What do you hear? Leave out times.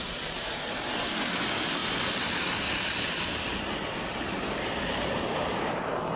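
Automatic car wash working over the car, heard from inside the cabin: a steady rushing of water and brushes on the bodywork and windscreen.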